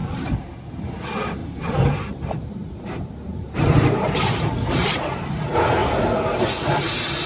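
Automatic car wash spraying water over the car, heard from inside the car as a steady rushing hiss on the windscreen and body. The spray quietens about half a second in and comes back louder about three and a half seconds in.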